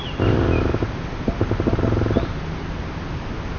two trees, piramida - trees creak, may winds, walk around